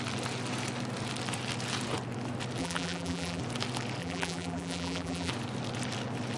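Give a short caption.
Bubble wrap crinkled and squeezed between fingers close to the microphone: a continuous dense crackle of fine clicks, over a steady low hum.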